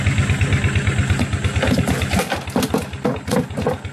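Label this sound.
boat engine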